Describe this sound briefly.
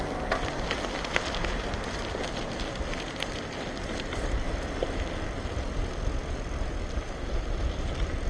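Wind buffeting the microphone of a camera mounted on a moving bicycle, over a steady rumble of tyres on cracked asphalt with scattered light rattles from the bike.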